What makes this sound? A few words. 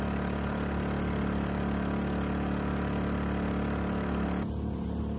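outboard motor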